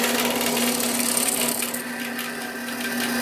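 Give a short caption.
Bandsaw running with a steady motor hum, its blade cutting through wood.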